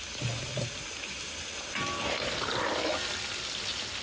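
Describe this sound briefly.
Hot oil in a large metal kazan sizzling faintly as a skimmer of fried bell peppers is lifted out and drains.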